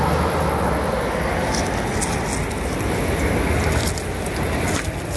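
Steady rushing outdoor noise with a low rumble, broken by a few sharp clicks, the loudest about four and a half seconds in.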